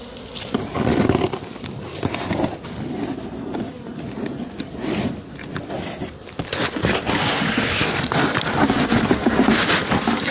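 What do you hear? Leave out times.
Irregular rustling, crinkling and scraping of cardboard and cloth being handled.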